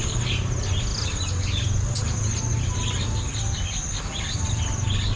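Insects trilling in a steady, high, finely pulsing drone, with faint chirps over it and a steady low rumble underneath.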